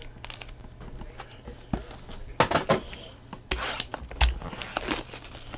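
Foil-wrapped trading-card packs and a cardboard card box being handled and set down on a table: a scatter of light clacks and taps with rustling, busiest in the second half.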